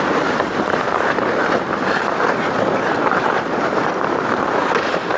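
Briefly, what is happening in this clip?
Hockey skate blades scraping and gliding on ice in a steady rough hiss, with scattered sharp clicks.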